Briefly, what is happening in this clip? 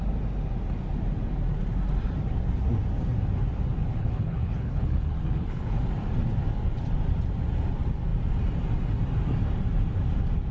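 A vehicle engine running steadily while under way: a continuous low rumble with no breaks.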